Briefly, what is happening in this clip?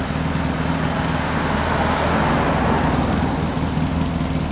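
BMW R1100S boxer twin with a Sten Tune aftermarket muffler running at low speed in traffic.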